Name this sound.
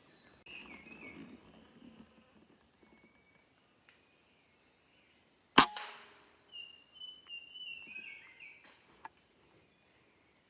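rifle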